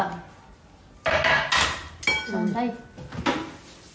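Dishes and cutlery clattering: plates and utensils being set down and handled, starting with a sharp clink just over a second in and continuing in irregular knocks, one with a brief ringing tone.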